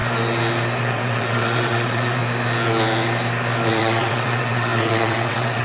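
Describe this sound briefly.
Belt-driven fly cutter on a rose engine ornamental lathe spinning at high speed and cutting into ash. There is a steady motor hum.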